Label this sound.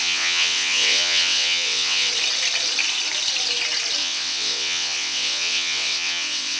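deep frying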